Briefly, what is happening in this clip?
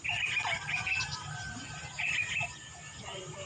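Birds chirping in quick runs of short, high notes, coming in three bursts.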